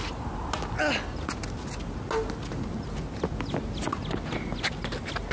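Tennis ball being struck by rackets and bouncing on a hard court during a rally: a string of sharp pops several times over a few seconds, the loudest about two and a half seconds in.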